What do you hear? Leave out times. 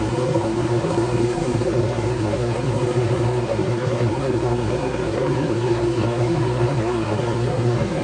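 Wood lathe running at a constant speed while a pen blank is finished on it: a steady motor hum with a constant whine, unchanging throughout.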